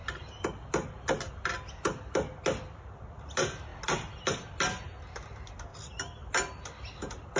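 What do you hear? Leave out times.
Hammer striking nails into treated-pine shed framing in runs of sharp, ringing blows with pauses between, the last run a steady quick series of strikes. Birds chirp faintly in the gaps.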